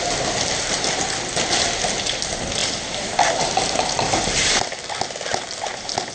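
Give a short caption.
Steady crackling rustle of a player's clothing and gear on the body-worn camera's microphone while moving with an airsoft rifle.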